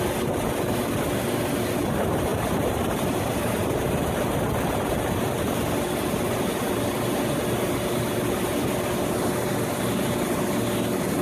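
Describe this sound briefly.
Coast Guard tender's engine machinery running steadily at idle, a continuous drone with a faint steady hum in it.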